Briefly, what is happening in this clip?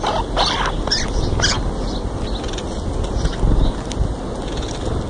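Small birds feeding right beside the microphone: scattered short high chirps throughout, with a few loud close bursts of rustling and flapping as the birds move about.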